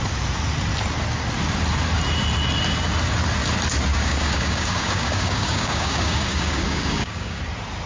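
Busy street traffic in heavy rain: a steady wash of traffic and rain noise with a low rumble under it, and a faint, brief high beep about two seconds in. The noise drops suddenly near the end.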